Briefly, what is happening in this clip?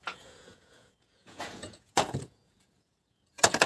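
Irregular clatters, knocks and clinks of objects being shifted and set down, about ten separate bangs with pauses between them.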